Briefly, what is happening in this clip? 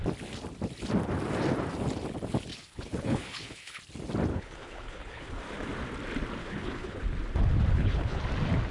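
Wind buffeting the microphone in gusts over the wash of sea waves.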